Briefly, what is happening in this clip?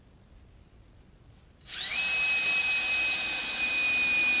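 Cordless drill driving a long wood screw through a door-jamb strike plate into the framing.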